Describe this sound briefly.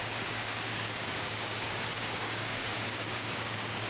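Steady rain falling, a constant hiss with single drops ticking sharply here and there, over a faint steady low hum.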